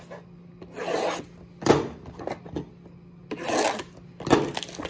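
A cardboard retail blaster box of hockey cards being opened and handled: about four short, rasping scrapes of cardboard rubbing and sliding, spaced over a few seconds.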